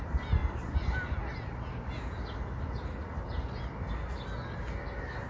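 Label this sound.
birds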